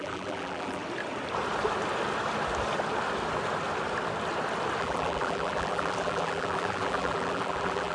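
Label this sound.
water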